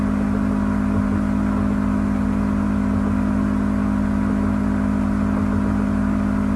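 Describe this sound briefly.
A steady motor hum with a whir, unchanging in level throughout.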